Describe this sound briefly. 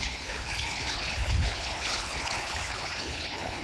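Small shallow creek running over stones: a steady rush of flowing water. A few dull low thumps break in.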